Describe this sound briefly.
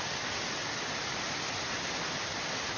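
Fountain water pouring in a sheet over a curved ledge into the pool below: a steady, even rushing splash.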